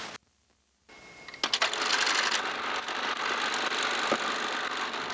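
Steady tape hiss that drops out briefly, then a few sharp clicks about one and a half seconds in and a steady hissing clatter: a movie projector running a reel of film.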